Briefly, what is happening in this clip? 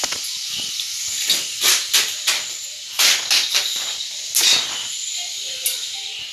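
Irregular rustling with sharp crackles, some louder than others, over a faint steady hiss.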